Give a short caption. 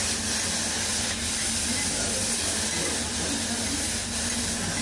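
Bean sprouts sizzling on a hot teppanyaki steel griddle, with a chef's knife and metal spatula scraping and tapping on the plate now and then as the sprouts are cut and turned.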